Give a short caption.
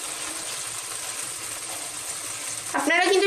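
Mustard paste and spice masala sizzling in hot mustard oil in a pan, a steady hiss.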